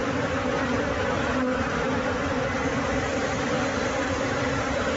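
Honeybees buzzing steadily around an exposed swarm cluster, with a brief louder buzz about one and a half seconds in.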